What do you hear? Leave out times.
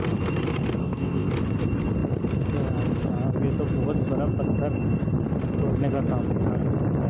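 Motorcycle engine running steadily while riding, mixed with wind rumble on the microphone.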